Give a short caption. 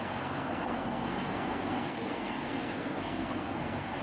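Steady low rumble of road traffic.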